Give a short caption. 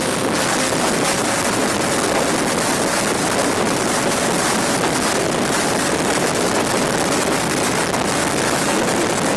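Motorboat running at speed across open water: a steady mix of engine noise, rushing water and wind buffeting the microphone.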